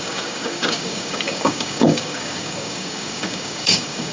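A few scattered small clicks and taps of metal hardware being handled inside the receiver's chassis; the sharpest come about two seconds in and near the end.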